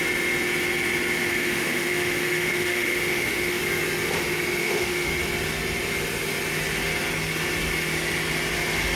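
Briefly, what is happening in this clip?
Steady indoor room hum from a running household appliance, a low hum with a faint high whine.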